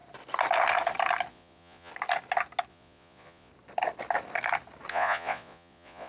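Dried beans poured from a plastic bag into a foil-bottomed cardboard tube, rattling in as about five short bursts of small clicks, each a trickle of beans hitting the tube and the beans already inside.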